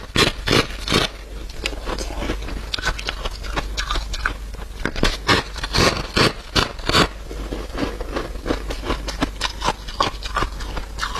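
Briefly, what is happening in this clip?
Close-up crunching bites and chewing of a thick, porous disc of freezer frost. The crunches come in quick clusters of sharp strokes, with short pauses between bites.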